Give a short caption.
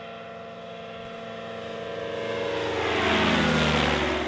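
Two-stroke engine of an Avid light aircraft in flight, heard first from on board as a steady drone with wind noise.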